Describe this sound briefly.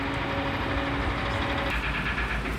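Steady low mechanical rumble with a few faint steady hums.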